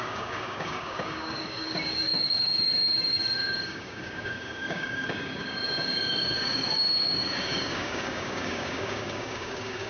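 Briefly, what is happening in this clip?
A train of passenger coaches rolling past, steel wheels on rail.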